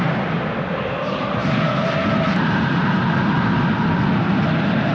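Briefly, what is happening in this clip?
Steady stadium crowd noise from the stands at a football match.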